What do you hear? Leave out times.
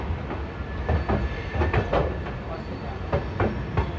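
Passenger train running at speed, heard from aboard: a steady rumble with the wheels clicking and knocking over rail joints.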